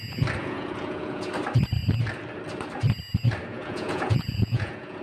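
Fully automatic ultrasonic face-mask making machine running, its rollers, chain drives and conveyors giving a steady mechanical clatter. A working stroke comes back about every one and a half seconds, each with a low thump and a high ringing tone.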